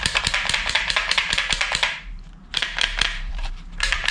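Plastic toy pistol clicking as it is worked: a fast run of sharp clicks, about seven a second, for about two seconds, then three separate clicks and another short run near the end.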